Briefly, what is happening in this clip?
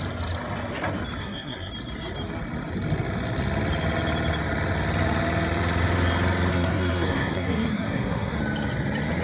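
Small boat's outboard motor running steadily, its pitch dipping and rising a few times.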